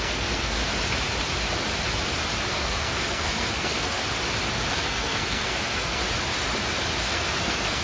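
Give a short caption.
Steady rain falling on leafy shrubs, an even hiss.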